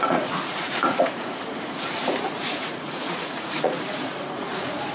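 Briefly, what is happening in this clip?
Scattered wooden knocks and clicks as a handle is worked into a cricket bat blade.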